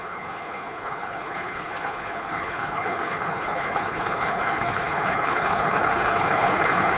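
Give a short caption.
Steady hiss of background noise with a faint steady whine, heard on a Panasonic RR-QR80 voice recorder's playback.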